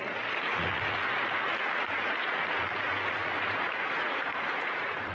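Audience applauding, a dense patter of many hands that tapers off near the end.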